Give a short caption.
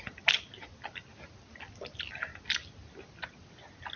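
A person chewing orange slices: a faint, irregular run of short mouth clicks and smacks.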